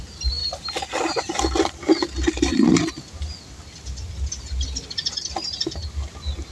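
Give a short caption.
Handling noise around a plastic tub.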